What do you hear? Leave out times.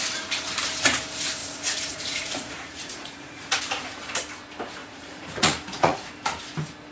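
Irregular sharp clinks and clatters, like small hard objects being handled, over a steady low hum.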